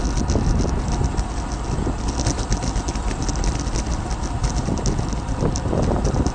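Wind buffeting a bike-mounted microphone and tyres rolling on rough asphalt as a bicycle coasts at about 19 mph, a steady low rush. A faint rapid ticking runs high above it.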